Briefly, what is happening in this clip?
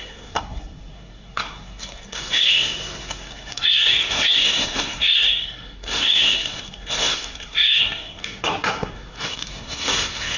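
Pet budgerigars chirping, mixed with the crinkle and rustle of a clear plastic bag being handled.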